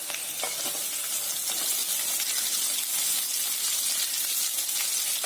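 Hot oil sizzling steadily in a kadai as garlic and sliced green chillies fry, with a few faint crackles. Sliced onions go into the oil partway through, and the frying carries on.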